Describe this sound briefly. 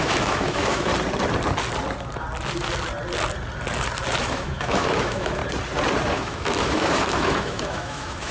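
Clear plastic bags around new shirts crinkling and rustling in irregular bursts as the packaged clothes are handled and shuffled.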